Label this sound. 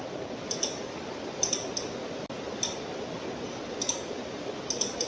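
computer mouse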